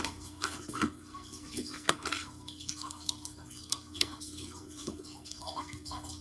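Small plastic Lego pieces clicking and clacking as they are handled and pressed together: a string of sharp, light ticks over a faint steady hum.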